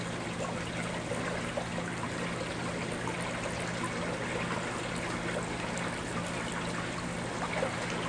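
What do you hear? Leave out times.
Water in a koi pond trickling and splashing steadily where bubbles rise through the surface, with small drips and splashes scattered throughout. A steady low hum runs underneath.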